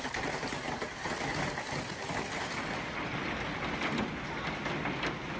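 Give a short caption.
Large hailstones pelting a wooden deck and a lawn.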